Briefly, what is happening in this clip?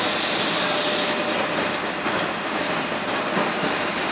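Industrial gnocchi machine running steadily, its electric motor and forming mechanism making a continuous mechanical noise with a faint steady hum.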